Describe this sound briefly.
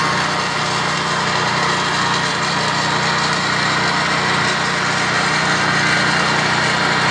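A steady mechanical hum.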